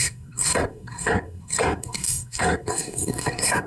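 A silicone pastry brush being swept back and forth over a hot, oiled tava (griddle), making short swishing and scraping strokes about twice a second as the oil is spread.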